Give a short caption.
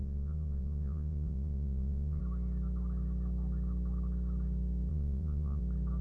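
Steady low electrical hum made of several held tones that does not change.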